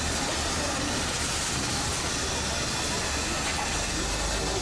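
Steam hissing steadily from a food steamer tray, over a low background rumble.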